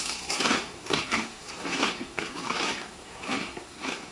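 Close-up crunching of knäckebröd crispbread topped with pickled herring being bitten and chewed, irregular crunches about twice a second with a loud bite at the start.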